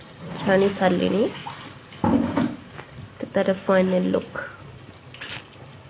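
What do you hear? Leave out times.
A woman's voice speaking in short phrases with pauses between them, over faint steady background noise.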